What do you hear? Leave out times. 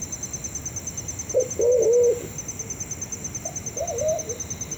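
Forest pigeons cooing.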